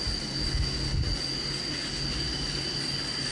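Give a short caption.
Electric rotary shaver running with a steady high whine as it shaves stubble on the chin and upper lip.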